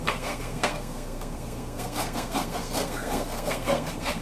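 Serrated bread knife sawing back and forth through a loaf of bread, a short rasping stroke with each pass of the blade.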